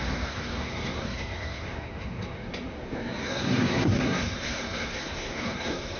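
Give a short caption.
A cabinet drawer pulled open on metal ball-bearing slides.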